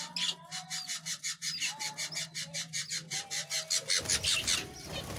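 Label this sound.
budgerigar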